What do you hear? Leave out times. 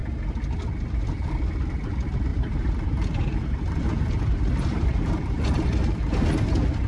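Toyota Hilux pickup driving on a rough dirt track, heard from inside the cabin: a steady low rumble of engine and tyres, with a few small knocks and rattles from the bumps.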